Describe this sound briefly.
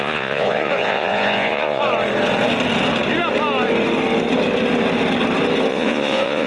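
The 350 small-block V8 of an off-road 1985 Chevy pickup, heard from a distance as it races over a dirt course, its revs rising and falling with the throttle. Voices are heard along with it.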